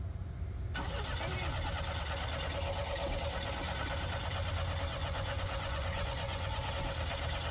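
A vehicle engine catches about a second in and then runs loud and steady, over a low steady rumble.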